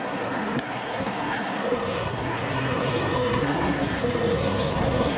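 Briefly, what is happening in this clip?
Kubota rice combine harvester's diesel engine running steadily as the machine crawls on its tracks through deep mud, its hum growing slowly louder as it comes closer.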